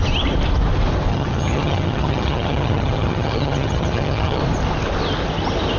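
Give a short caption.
Lakeside ambience.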